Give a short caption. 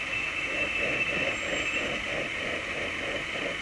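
Traffic noise recorded by a dashcam from inside a car waiting in slow city traffic: a steady hiss.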